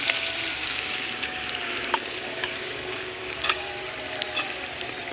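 Open-air ambience: a steady hiss with a few faint, wavering high tones and scattered faint clicks.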